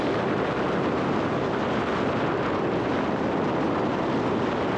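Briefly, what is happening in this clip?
Steady wind rush over the microphone, mixed with tyre and road noise from a scooter riding at road speed.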